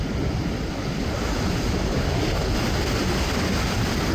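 Wind on the microphone and waves washing in, with a motor cruiser running fast past through the inlet and throwing its wake; the rush of noise grows louder about halfway through.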